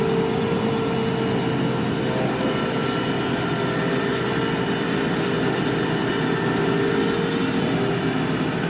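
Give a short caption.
New Holland T7.270 tractor's six-cylinder diesel engine running under load while pulling a mounted reversible plough, its note rising and falling several times.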